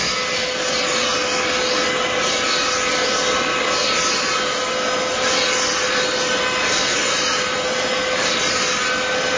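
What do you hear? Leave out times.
Brigii 3-in-1 cordless handheld mini vacuum running continuously: a steady rush of air under a high motor whine that shifts pitch a couple of times.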